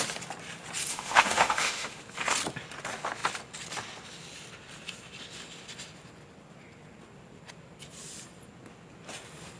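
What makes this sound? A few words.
paper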